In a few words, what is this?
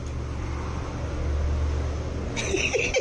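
laughter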